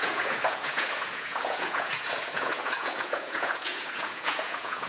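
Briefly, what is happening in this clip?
Food frying in hot oil in a large pilaf cauldron.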